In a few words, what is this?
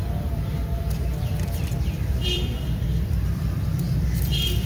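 rumble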